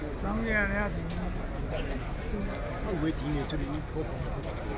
Guangzhou St., Wanhua Dist., Taipei City - in the square